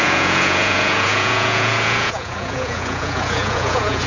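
Minibus engine running with a steady low hum, under a jumble of voices. The louder noise over the hum cuts off abruptly a little over two seconds in, and the hum carries on.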